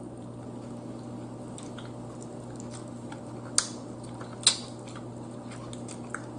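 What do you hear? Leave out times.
A person eating turkey neck by hand: soft chewing and mouth sounds as the meat is pulled from the bone, over a steady low hum.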